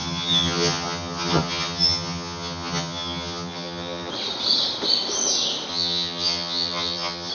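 Rustling and scattered sharp clicks as someone moves through dry brush, then from about four seconds in a bird singing a run of high, chirping phrases.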